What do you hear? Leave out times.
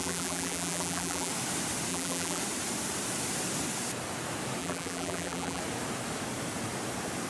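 Water pouring over a stepped concrete weir and rushing down the river channel in high flow: a steady, loud rush of falling water. It changes abruptly several times between shots.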